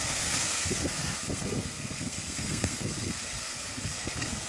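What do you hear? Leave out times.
Wind buffeting the microphone in uneven gusts, over a steady hiss from the broken river ice moving downstream during the spring ice-out.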